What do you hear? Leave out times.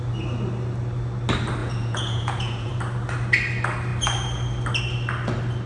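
Table tennis rally.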